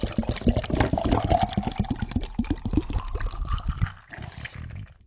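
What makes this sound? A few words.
pouring liquid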